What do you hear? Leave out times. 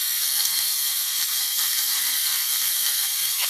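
Small chainsaw running steadily as it carves into a log, the recording sped up to double speed.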